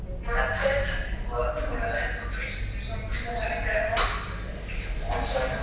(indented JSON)
{
  "title": "Quartier des Bruyères, Ottignies-Louvain-la-Neuve, Belgique - I didn't make my homeworks",
  "date": "2016-03-11 16:40:00",
  "description": "A girl discussing in a corridor, with a skype communication, because she didn't do her homeworks.",
  "latitude": "50.67",
  "longitude": "4.61",
  "altitude": "117",
  "timezone": "Europe/Brussels"
}